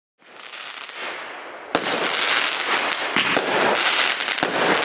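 Fireworks going off: a hiss fades in, then from about two seconds in comes dense crackling with several sharp bangs.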